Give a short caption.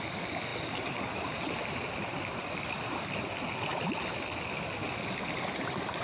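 Water running and splashing in a concrete fish pond, a steady hiss with small splashes.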